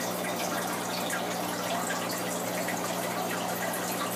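Aquarium filter running: faint trickling and dripping of water with many small scattered pops, over a steady low hum.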